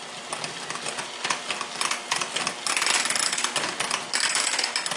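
KitchenAid electric hand mixer running, its wire beaters whipping mashed potato and sour cream in a glass bowl, with a rapid clatter of the beaters against the glass. It gets louder about three seconds in.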